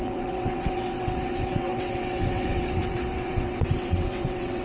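A steady machine hum with a few held tones, under soft handling knocks and one sharp click about four seconds in.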